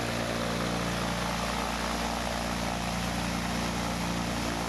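Cessna Columbia 400's turbocharged six-cylinder piston engine and propeller running steadily at a constant speed while the plane stands still.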